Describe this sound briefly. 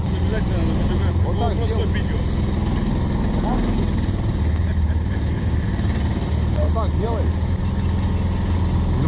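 The engine of a karakat, a homemade all-terrain vehicle on big low-pressure tyres, running steadily throughout.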